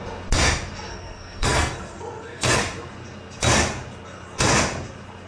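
Claw hammer striking metal on a Jeep axle shaft's U-joint yoke, six blows about a second apart, each ringing briefly: beating the old U-joint out of the yoke.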